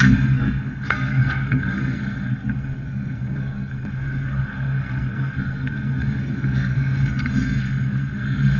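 Ice hockey rink sound: skates scraping on the ice over a steady low hum, with two sharp cracks of stick and puck, about half a second and a second in.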